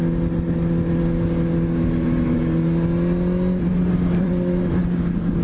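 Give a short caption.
Sport motorcycle engine running at a steady cruising speed, heard from the bike itself with a rough wind rumble on the microphone.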